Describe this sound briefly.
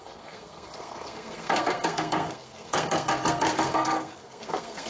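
Battered salmon balls frying in a deep fryer, the hot oil bubbling and sizzling.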